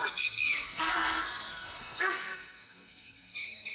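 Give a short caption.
Insects chirring in a steady, high, finely pulsing chorus, with scattered short chirps.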